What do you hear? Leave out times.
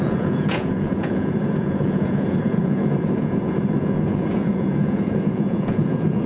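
Steady running noise of a moving vehicle, continuous throughout.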